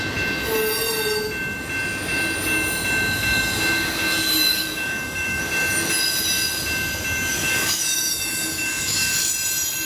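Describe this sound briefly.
CN double-stack container train's well cars rolling past, with a steady rumble of wheels on rail. Steady high-pitched squealing rides over it, with shorter shrill squeals coming and going: wheel flange squeal on the curve.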